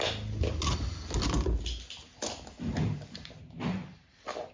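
Beyblade spinning top whirring and rattling against a plastic stadium floor. The whirr stops about two seconds in, and a few scattered clicks and knocks follow.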